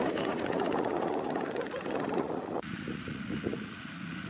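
Single-cylinder diesel engines of two-wheel walking tractors running steadily while pulling trailers, with a rapid, even firing rhythm. The sound changes abruptly about three seconds in.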